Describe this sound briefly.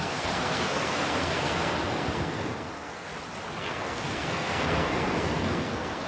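Sea surf washing in.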